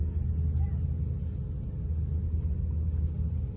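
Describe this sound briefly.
Steady low rumble inside the cabin of an Airbus A350-900 on the ground, with a faint steady hum above it.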